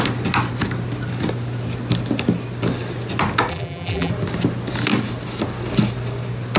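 Small plastic linking cubes clicking and tapping as hands lift, stack and set them down on a sheet of paper on a table. The clicks are light and scattered, about a dozen in all, and the loudest comes right at the start.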